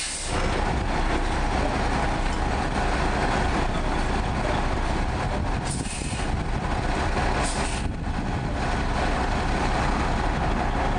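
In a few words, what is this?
truck engine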